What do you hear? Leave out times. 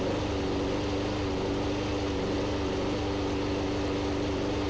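Masport Contractor 21-inch walk-behind mower's single-cylinder engine running steadily.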